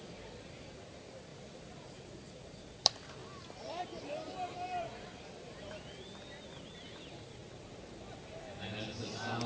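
A single sharp crack of a softball bat hitting the ball a little over two and a half seconds in, followed by voices shouting over a low background of ballpark noise.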